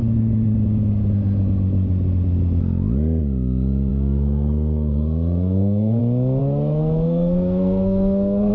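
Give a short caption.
2021 Kawasaki ZX-6R's inline-four engine through an M4 carbon slip-on exhaust, under way.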